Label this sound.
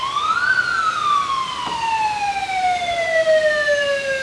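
siren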